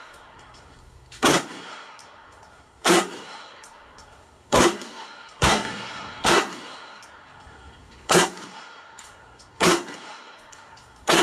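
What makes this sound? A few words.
handgun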